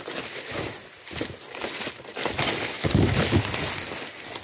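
Footsteps through low undergrowth and dry leaf litter, with irregular rustling and crackling of plants and one heavier thump about three seconds in.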